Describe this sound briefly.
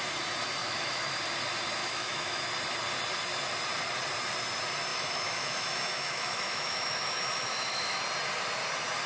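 An airliner's twin jet engines running during a ground engine run-up.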